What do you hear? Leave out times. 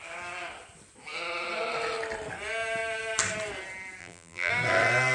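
Lambs bleating at feeding time: about five wavering bleats in a row.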